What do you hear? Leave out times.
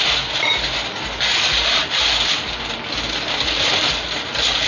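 Aluminium foil crinkling and crackling in irregular bursts as it is folded and pressed around a whole milkfish, over a low pulsing hum.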